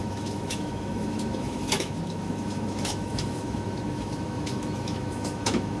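Steady running noise of a passenger train heard from inside the carriage: a low rumble with a constant high whine, broken by a few sharp clicks and rattles.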